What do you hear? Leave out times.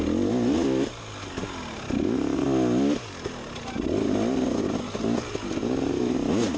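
Dirt bike engine being ridden hard.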